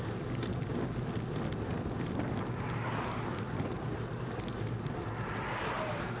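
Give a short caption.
Steady rush of wind and road noise on the camera of a moving road bike, with a constant low hum underneath. About six broad swells of noise rise and fade along the way.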